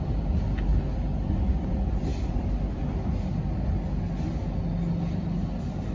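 Hong Kong Light Rail Comeng car heard from inside the cabin: a steady low rumble of wheels and running gear as the train pulls into a stop. A brief low hum sounds about four and a half seconds in.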